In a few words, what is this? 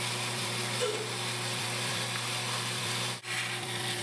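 power tool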